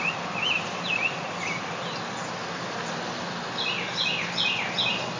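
Songbirds calling: repeated short, faint chirps, with a quick run of descending notes about four seconds in, over a steady low hum.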